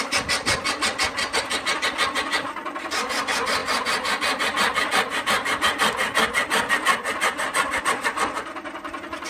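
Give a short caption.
A turning tool cutting into a coconut palm log spinning on a wood lathe: a continuous scraping with a fast, even chatter over a steady hum.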